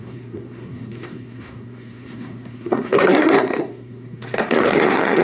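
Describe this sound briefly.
A coiled-spring door stopper being flicked by a French bulldog puppy's paw, twanging with short metallic boings again and again.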